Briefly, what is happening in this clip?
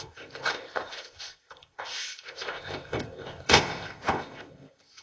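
Irregular plastic clicks, rattles and rustling from hands working the wiring and the plastic pressure switch inside an opened washing machine's top panel.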